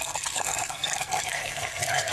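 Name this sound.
pouring water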